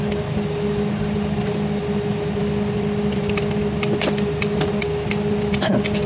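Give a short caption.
Wrench and metal parts clicking and clinking on a diesel engine's fuel injection pump.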